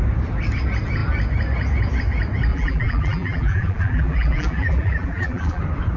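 A bird calling a fast run of short, evenly repeated chirps that stops shortly before the end, over a steady low background rumble.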